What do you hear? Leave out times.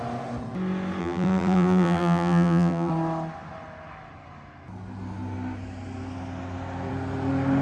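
Small race cars passing on a circuit at speed, their engines revving high.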